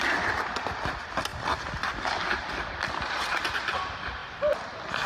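Ice hockey skate blades scraping and carving on rink ice, with scattered sharp clicks and knocks of stick and puck.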